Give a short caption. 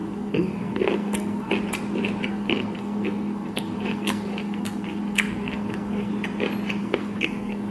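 Close-up mouth chewing a mouthful of broccoli, with irregular wet crunches and smacking clicks, over a steady low hum.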